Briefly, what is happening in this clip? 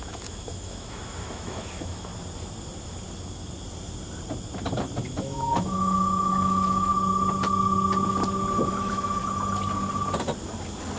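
Night insects chirring steadily in high, even tones, with scattered small clicks and knocks.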